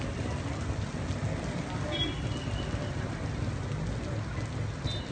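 Heavy rain falling steadily on a wet road and pavement. A short high-pitched beep comes about halfway through, and another comes near the end.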